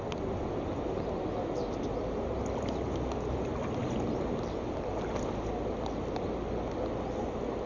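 Steady rush of a wide river flowing over shallow rocky riffles, with scattered light ticks of falling rain.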